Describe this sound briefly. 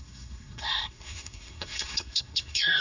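Baby macaque crying in high, arching squeals that rise and fall in pitch.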